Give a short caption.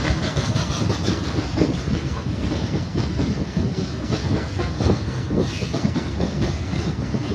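Long freight train of open hopper wagons rolling past, its wheels clattering steadily over the rails with a continuous clickety-clack.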